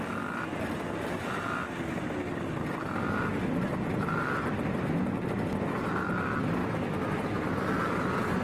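Several vintage racing motorcycle engines running and being blipped together, fading in at the start and then holding a steady, loud level.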